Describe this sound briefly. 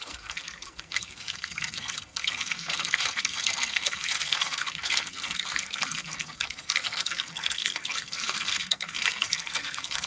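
Spring water trickling and pouring steadily from a pipe onto stones.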